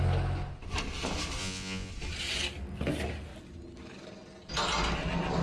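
A tractor engine running, its hum stopping about a second in. Then comes rough scraping and rasping as a steel drag harrow rakes over loose arena dirt. Near the end a sudden, louder wooden rubbing sound follows.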